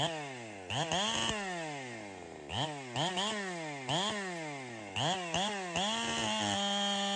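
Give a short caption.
Husqvarna 372 clone two-stroke chainsaw, with C83 chain on an 8-pin sprocket, blipped up and down several times.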